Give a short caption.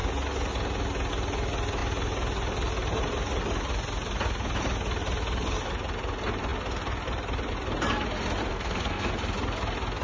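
Diesel engine running steadily at idle with a deep, low throb.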